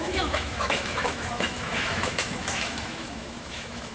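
Horse galloping on soft arena dirt in a barrel-racing run: irregular, muffled hoofbeats, with voices in the background.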